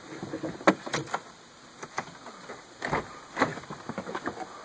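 Soft, scattered clicks, knocks and rustles of someone moving about inside a car cabin, with a handful of sharper knocks about half a second in and again past the middle.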